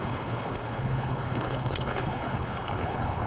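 Garden hose left running on the ground, water pouring out in a steady hiss, with one short click about two seconds in.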